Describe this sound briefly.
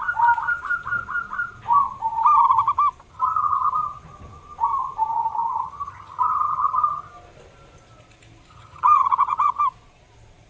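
Zebra dove (perkutut) singing.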